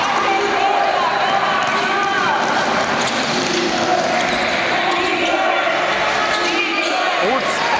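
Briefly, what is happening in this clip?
A basketball being dribbled on the wooden floor of a sports hall, under the voices of players and spectators during play.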